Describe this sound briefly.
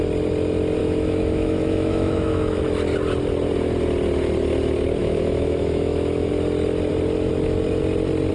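Racing kart engine running hard, heard from the kart's onboard camera, its pitch dipping and rising gently through the bends.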